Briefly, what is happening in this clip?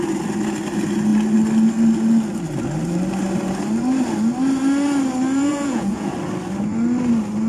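Electric drink blender running under load, crushing ice for a blended drink.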